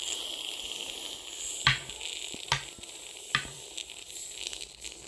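A metal spatula knocking against a small pan three times, a little under a second apart, the first knock the loudest.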